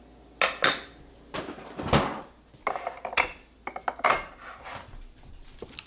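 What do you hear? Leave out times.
Glassware and a metal utensil handled on a kitchen countertop: a string of sharp clinks and knocks as glass tumblers and a scoop are set down.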